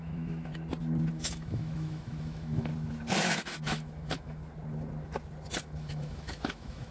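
Hand work on the front bumper of an old van: small metal clicks and knocks from tools and parts, with one brief loud clatter about three seconds in, over a steady low hum that stops about six seconds in.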